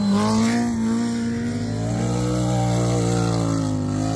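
Race side-by-side UTV engine held at high revs as it speeds past on sand. It is a loud, steady engine note that dips slightly in pitch midway and climbs again near the end.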